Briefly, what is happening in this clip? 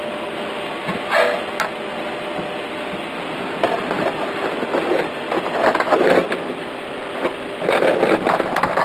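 Aluminium roller-shutter slats and metal spring clips clicking and clattering as they are handled and hooked in, over a steady hum.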